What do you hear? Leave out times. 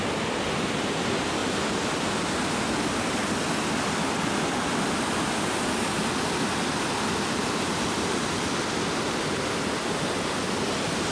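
Steady rushing of river water pouring over a low concrete dam spillway and churning at its foot.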